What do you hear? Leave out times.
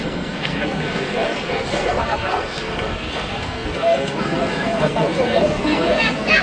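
Outdoor crowd chatter from passers-by talking around the camera, no one voice standing out.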